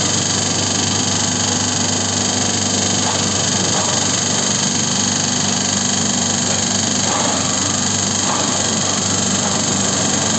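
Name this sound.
shredder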